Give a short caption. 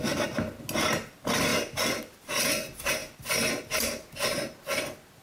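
The tin-plated cast-iron clamping screw of a No. 22 hand meat mincer being turned on by hand.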